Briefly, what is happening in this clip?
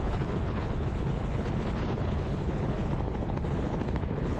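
Small helicopter in flight, its rotor and engine running steadily and loud, heard up close from a camera mounted on the outside of the aircraft.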